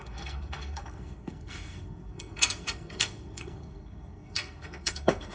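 Small metal clicks and clinks of bolts, washers and nylock nuts being fitted by hand into a steel bike-carrier channel, with a few sharper clicks about two and a half seconds in and several more near the end.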